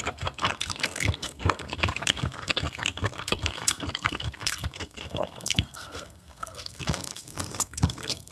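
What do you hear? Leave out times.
Close-miked chewing of whole steamed squid, a dense run of small mouth clicks that does not stop.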